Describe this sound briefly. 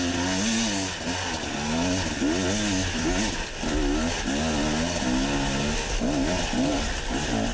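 Enduro dirt bike engine heard from the rider's helmet camera, working over rocky ground with the revs rising and falling again and again as the throttle is worked.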